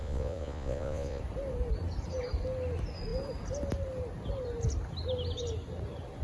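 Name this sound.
bird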